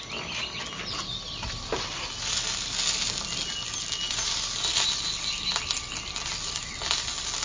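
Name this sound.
basting meat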